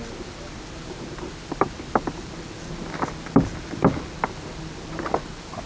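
A few irregular knocks and clicks from gear being handled, the two loudest close together just before the middle.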